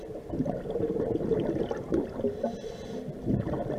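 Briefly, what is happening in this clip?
A scuba diver breathing through a regulator, heard underwater: a hissing inhale.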